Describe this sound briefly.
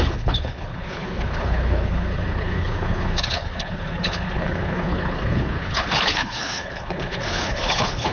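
A farm tractor's diesel engine running steadily.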